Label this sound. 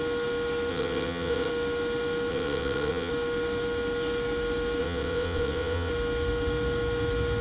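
hum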